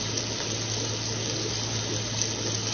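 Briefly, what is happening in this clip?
Bacon frying on a griddle: a steady sizzle.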